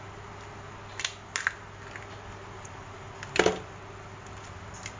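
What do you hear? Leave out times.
Raw blue swimming crab being broken apart by hand: a few sharp cracks and clicks of shell snapping.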